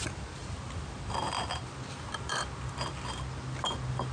Poznan, Andrew's house, driveway - bricks
a pile of brick parts, listening what the individual bricks have to say in their peculiar language
12 August 2012, 10:39